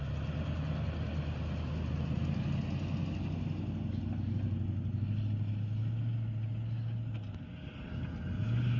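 2003 Toyota Land Cruiser's 4.7-litre V8 pulling through loose sand. Its note climbs slowly for several seconds, eases off about seven and a half seconds in, then revs up again briefly near the end.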